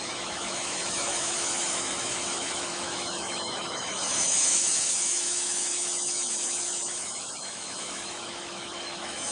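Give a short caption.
Canister wet-and-dry vacuum cleaner running steadily with a faint motor whine.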